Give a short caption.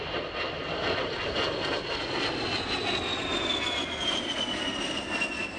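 A Fairchild Republic A-10 Thunderbolt II's twin General Electric TF34 turbofans, with a high-pitched whine over a jet rush during a pass.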